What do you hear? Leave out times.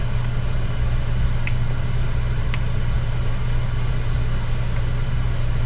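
A steady low hum, with a few faint clicks as the buttons of an LED strip's remote control are pressed.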